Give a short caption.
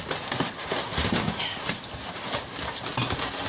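Cardboard and plastic packing rustling and crinkling as hands unpack a bench grinder from its box.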